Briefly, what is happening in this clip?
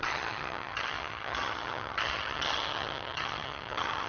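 Table tennis rally.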